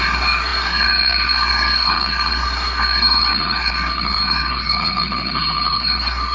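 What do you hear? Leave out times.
Model railroad freight train running past: a steady low hum with thin steady whining tones from the models' motors and sound units.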